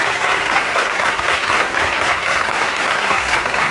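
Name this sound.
audience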